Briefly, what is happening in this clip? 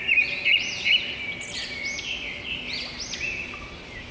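Birds chirping.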